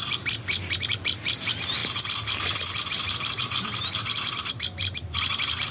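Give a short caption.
A recorded bird call played loudly through a small MP3 player's speaker as a lure for bird trapping. The chirps are fast and unbroken.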